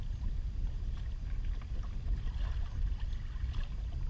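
Wind buffeting and choppy water slapping against a kayak in rough seas, heard as a low, irregular rumble.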